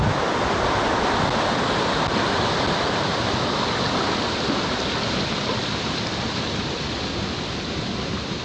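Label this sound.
river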